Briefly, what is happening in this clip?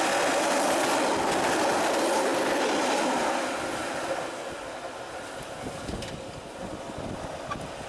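Keihan Ishiyama-Sakamoto Line electric train passing close on the track.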